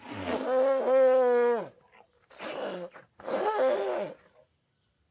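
Elephant calling three times: a long call held level for over a second before dropping in pitch, then two shorter calls, the last one falling in pitch.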